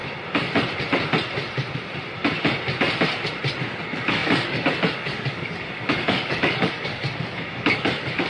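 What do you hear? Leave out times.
A train of tank wagons rolling past, the wheels clicking over rail joints in repeated clusters of clicks over a steady rolling rumble.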